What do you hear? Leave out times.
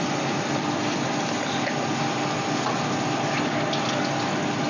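Steady kitchen background noise: an even hiss with a faint low hum, and a few light knocks as the fish carcass is handled on the cutting board.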